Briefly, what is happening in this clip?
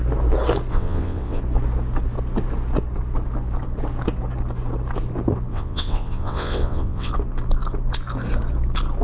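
Close-miked chewing of spicy stir-fried sea snail meat: irregular wet smacks and clicks of the mouth, with a few louder bursts of chewing. A steady low hum lies underneath.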